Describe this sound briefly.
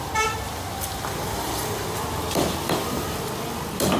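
Fish-cutting knife chopping through sea bass pieces onto a wooden block.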